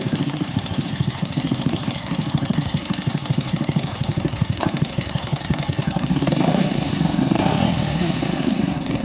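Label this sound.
motorcycle engine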